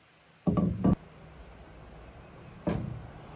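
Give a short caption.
Light clicks and taps of a fly rod and its aluminium rod tube being handled on a truck's bed cover.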